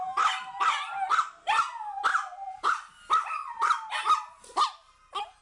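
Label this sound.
dog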